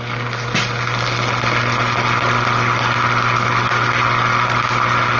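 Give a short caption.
Salt water boiling around a submerged CRT electron gun as mains current flows through it: a steady sizzle with small crackles over a low mains hum.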